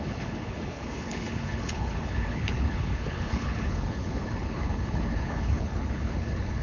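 Steady low rumble of a large blaze and running fire-engine motors, with a few sharp crackles about one and a half to two and a half seconds in.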